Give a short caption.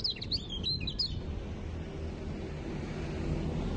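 A caged white-eye sings in four short bursts of quick, high twittering.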